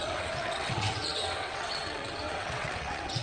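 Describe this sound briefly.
A basketball being dribbled on a gym floor during play, its low bounces repeating under the talk and shouts of spectators in a large gym.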